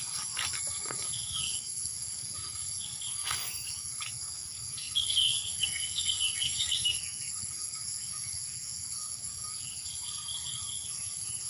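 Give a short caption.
A steady chorus of insects with a high, finely pulsing drone.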